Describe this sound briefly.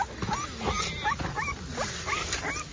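Puppies whimpering and yelping.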